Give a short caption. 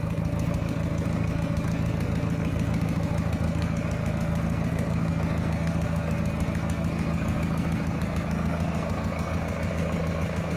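Rebuilt JCB 444 four-cylinder diesel engine running steadily at idle on the workshop floor during its test run after repair.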